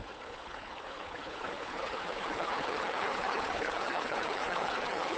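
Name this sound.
running water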